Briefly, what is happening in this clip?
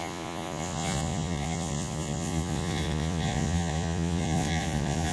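Small engine of a homemade walk-behind brush mower running steadily.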